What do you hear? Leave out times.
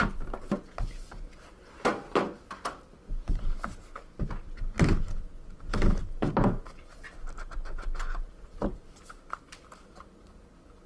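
Utility knife cutting the seal of a trading-card box, with scrapes, clicks and knocks as the box is handled.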